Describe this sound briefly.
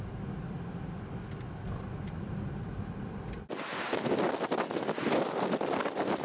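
Strong, gusty storm wind buffeting the microphone.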